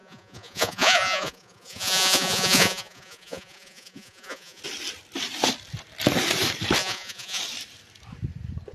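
Crinkling and rustling of a food delivery bag in several bursts as the order is handled and set down, with a few sharp clicks and low thumps near the end.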